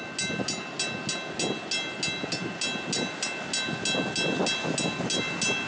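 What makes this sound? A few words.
crossing bell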